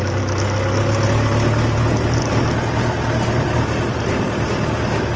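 Mahindra tractor's diesel engine running steadily with a low hum as the tractor drives along a dirt track.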